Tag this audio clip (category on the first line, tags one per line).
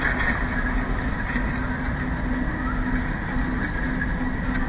Soundscapes > Nature
nature
data-to-sound
soundscape
field-recording